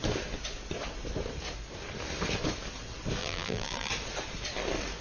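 Soft rustling and crinkling of the paper pages of a large picture book as they are leafed through by hand, with a sharper crackle about three and a half seconds in.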